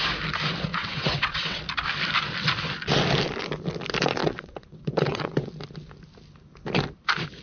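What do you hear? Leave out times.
A plastic packet of hempseed paste crinkling as it is emptied, and a hand mixing it through a bucket of fishing particles (pellets, sweetcorn, cooked hemp seed), with rustling, crackling and scattered knocks.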